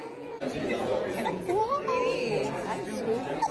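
Indistinct chatter of several people talking at once in a large hall.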